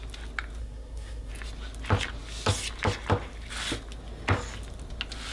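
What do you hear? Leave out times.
A metal ice cream scoop scrapes seeds and stringy pulp out of a soft baked pumpkin half.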